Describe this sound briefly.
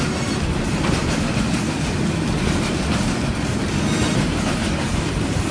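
A freight train of Imerys hopper wagons hauled by a Class 66 diesel rolls past close by, with the steady rumble and clatter of wagon wheels on the rails.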